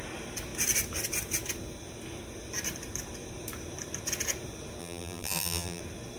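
Spoon stirring and scraping through a thick cream sauce in a pan, with light scrapes and clicks, then a sharp double knock of a spoon against the pan about five seconds in.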